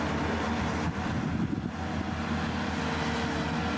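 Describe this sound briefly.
Caterpillar crawler bulldozer's diesel engine running steadily under work.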